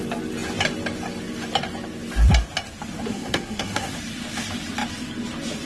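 Meatballs sizzling and crackling in a hot stainless steel frying pan, with a heavy thump about two and a half seconds in. From about four seconds in, water is poured into the hot pan and hisses.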